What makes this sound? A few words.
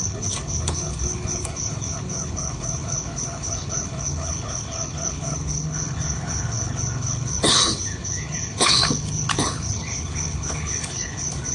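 junglefowl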